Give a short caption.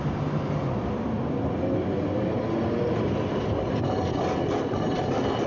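An Iyotetsu 50-series streetcar rolls over street track, its traction motors giving a rising whine as it pulls away. After a cut, a level-crossing alarm rings in a steady pulsing tone.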